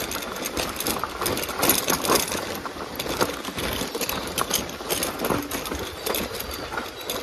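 A motorcycle running on the road: a steady engine and road noise with many irregular knocks and rattles.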